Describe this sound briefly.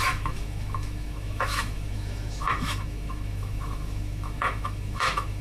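Knife cutting vegetables on a cutting board.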